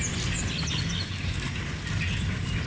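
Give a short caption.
Cable-hauled slipway carriage of the Elbląg Canal boat railway, carrying a passenger boat and rolling slowly up its rails, powered by water: a steady low rumble with a few light clanks.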